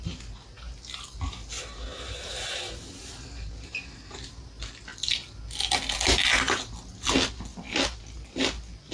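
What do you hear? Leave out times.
Close-up eating sounds: chewing with crunchy bites.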